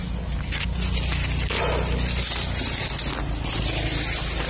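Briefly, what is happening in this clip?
Scattered rustles, crackles and light clicks of feet and hands moving over gravel, rubble and dry vines, over a low steady background hum.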